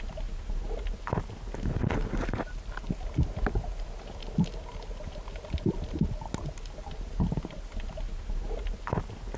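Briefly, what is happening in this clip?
Underwater sound picked up through a dive camera's housing.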